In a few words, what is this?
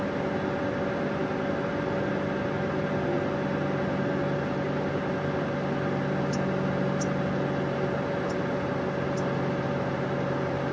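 engine noise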